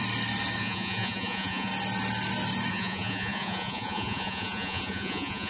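Richpeace computerised precision sewing machine running, its gantry-mounted sewing head stitching across a large sheet of quilt fabric. The sound is a steady mechanical running noise with a low, even hum beneath it.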